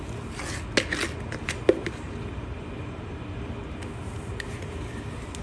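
Plastic spatula scraping a thick cream filling out of a plastic mixing bowl: soft scrapes with two sharper clicks, about a half and one and a half seconds in, over a steady low room hum.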